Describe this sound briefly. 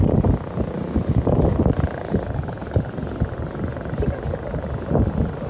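Wind buffeting a phone's microphone: a low, uneven rushing with irregular gusts.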